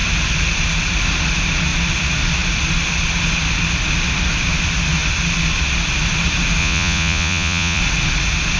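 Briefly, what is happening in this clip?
Light aircraft's engine and propeller running steadily in flight: a constant low drone with a steady high whine over it, unchanging throughout.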